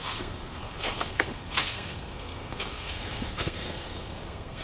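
Scattered light clicks, knocks and rustles of a person moving about and handling things by an engine, the sharpest knock a little under two seconds in.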